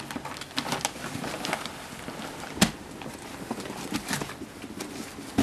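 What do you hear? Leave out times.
Puppies scrabbling and play-biting on newspaper bedding: rustling paper and scattered light clicks and knocks.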